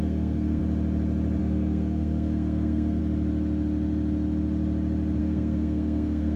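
Toyota Supra's naturally aspirated 2JZ straight-six idling steadily through an aftermarket HKS exhaust, just after a start following a long lay-up. The tone changes abruptly near the end.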